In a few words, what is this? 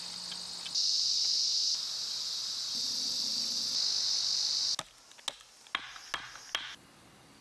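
insects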